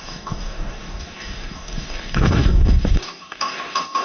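Footsteps crunching through dry leaf litter and brushing through brambles and twigs, loudest about two to three seconds in. A small dog bell tinkles now and then.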